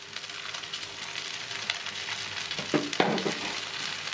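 Rice vermicelli with cabbage and bok choy sizzling in a non-stick wok as it is stirred and turned with a wooden spatula and a plastic slotted turner. A few scrapes and knocks of the utensils stand out about two seconds in and around three seconds in.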